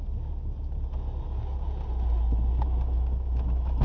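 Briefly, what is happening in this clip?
Jeep Cherokee XJ driving slowly over a rough dirt trail, heard from inside the cab: a steady low engine and drivetrain rumble, with a few sharp knocks and clunks as it goes over rough ground.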